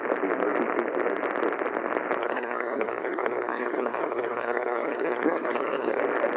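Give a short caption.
AM radio static and hiss from a weak, distant station.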